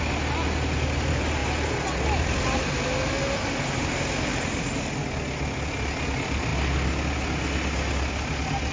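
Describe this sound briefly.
A crane's engine running steadily, its low hum shifting in pitch a few times as the suspended Ganesh idol is lifted and lowered.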